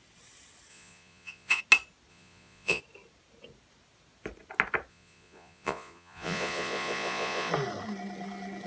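A brief hiss of gunpowder poured from a metal scale pan into a funnel, then sharp metal clinks as the pan is set on the scale and clicks of the dispenser's buttons. About six seconds in, the RCBS ChargeMaster 1500 powder dispenser's motor runs for about three seconds as it throws a charge, dropping to a lower, slower note partway through as it changes from fast dispensing to trickling.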